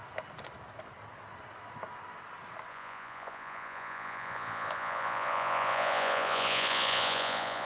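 Jet airliner's engines: a rushing jet roar that swells over a few seconds, is loudest about a second before the end, then begins to ease.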